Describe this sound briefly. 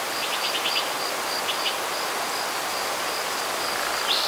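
An insect trills steadily with a high, evenly pulsing note.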